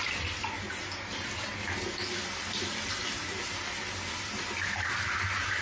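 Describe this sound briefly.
Water sloshing and splashing in a plastic bath basin as a wet cat standing in it is washed: small splashes throughout.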